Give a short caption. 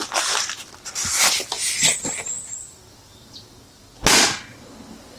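Paper towel rustling and crinkling.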